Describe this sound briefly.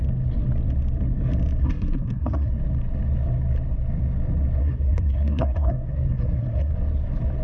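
Mountain bike being ridden at speed, heard through a GoPro's microphone: a steady deep rush of wind buffeting the mic, with frequent short rattles and knocks from the bike over rough ground.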